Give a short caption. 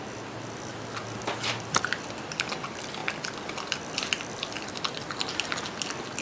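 West Highland white terrier crunching on grilled chicken gristle: a quiet start.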